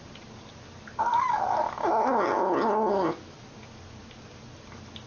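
A young kitten growling, a warning growl while a hand strokes it at its food bowl. It starts about a second in, grows louder, with its pitch sliding down again and again, and stops suddenly after about two seconds.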